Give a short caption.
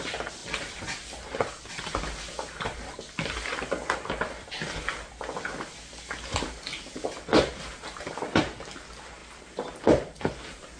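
Kitchen handling noise while salting and seasoning raw chicken backs: a run of small clicks and patter.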